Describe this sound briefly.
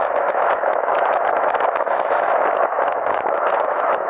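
Strong, gusty wind buffeting the microphone: a continuous rough rushing noise broken by constant irregular crackles. It covers the Boeing 777's GE90 engines, which are not heard.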